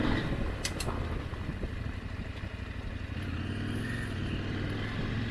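Motorcycle engine running at a steady note while riding along a gravel road, with road noise over it. Two sharp clicks about half a second in.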